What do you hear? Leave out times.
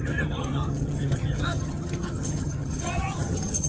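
Two small dogs, a young dog and a puppy, playing rough on grass, with occasional short high-pitched dog cries scattered through. A steady low rumble runs underneath.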